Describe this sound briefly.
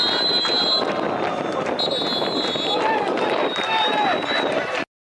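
Players and spectators shouting at a football match.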